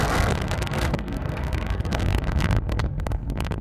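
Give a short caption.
Loud, steady rushing noise with crackles: wind buffeting an outdoor video camera's microphone.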